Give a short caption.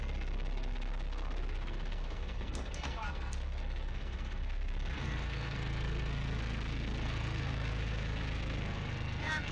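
A small boat's engine running steadily.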